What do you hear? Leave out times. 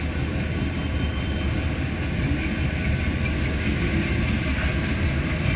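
Twin WDP1 diesel locomotives chugging as the train pulls away.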